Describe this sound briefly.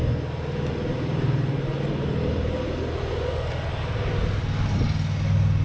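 Kubota SVL75-3 compact track loader's diesel engine running steadily.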